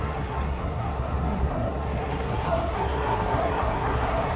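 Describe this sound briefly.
Steady engine and road noise inside a vehicle's cab while it cruises at motorway speed.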